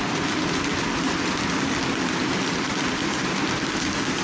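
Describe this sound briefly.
HO-scale model train of 40-foot Athearn ice-bunker reefer cars on Bowser trucks rolling along the track: a steady rolling rattle with fast, irregular clicking of the wheels on the rails.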